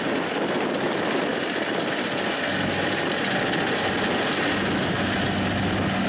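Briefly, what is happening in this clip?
Kubota DC70 Plus rice combine harvester running steadily under load while cutting lodged rice: diesel engine and threshing machinery.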